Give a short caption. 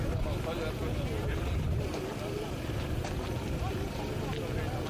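Indistinct voices of people talking, over an uneven low rumble.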